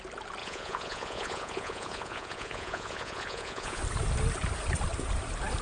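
Water of a narrow stream flowing in a walled channel: a steady rush with small crackles. About three and a half seconds in, a low rumble joins it.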